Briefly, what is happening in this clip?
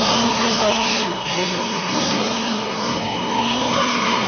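Several 1/5-scale gas RC trucks' small two-stroke engines running loud, revving up and down constantly in overlapping, wavering pitches as they race.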